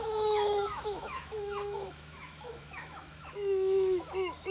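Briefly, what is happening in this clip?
Animal calls.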